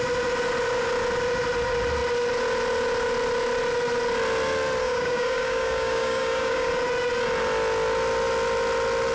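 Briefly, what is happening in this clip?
Racing quadcopter's electric motors and propellers whining steadily, heard loud and close from the onboard camera.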